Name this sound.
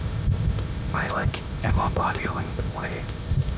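whispering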